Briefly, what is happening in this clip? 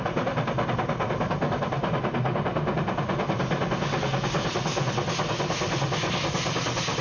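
SY class 2-8-2 steam locomotive working hard up a steep grade.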